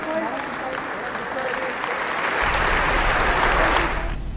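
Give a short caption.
Audience applause with a few voices underneath.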